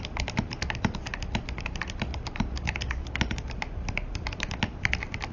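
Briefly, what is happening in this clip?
Fast typing on a custom-built mechanical keyboard: a steady stream of key clacks.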